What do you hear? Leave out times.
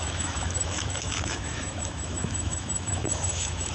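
Water trickling steadily in a small stream.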